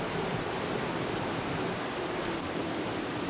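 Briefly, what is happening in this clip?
Hurricane-force wind and driving rain, a dense, steady rush of noise.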